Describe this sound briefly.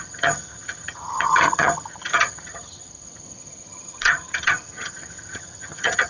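Zebra doves calling.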